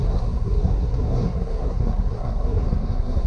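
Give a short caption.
Steady, loud wind rush on a GoPro's microphone, carried on a bicycle at racing speed.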